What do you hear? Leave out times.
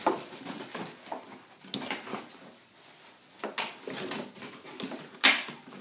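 Scattered knocks, clicks and rustles of hard plastic toy parts being handled.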